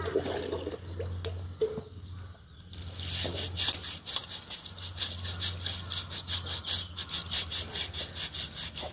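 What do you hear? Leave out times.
A blade scraping the bristles off a scalded pig's hide in quick repeated strokes.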